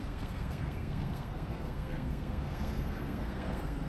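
Steady rumble of road traffic, a constant low noise with no distinct passes or horns.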